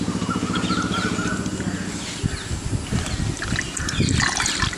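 Sesame oil poured in a thin stream into a clay cooking pot, a soft trickle. A steady low hum runs under the first half and stops about two and a half seconds in, after which faint irregular crackles are heard.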